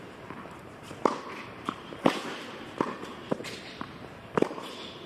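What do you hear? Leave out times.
A tennis rally on an indoor hard court.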